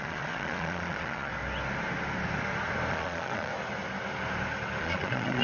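Diesel engine of a Genie GTH telehandler running steadily while it lifts a load of logs; near the end its pitch rises and holds at a higher steady note.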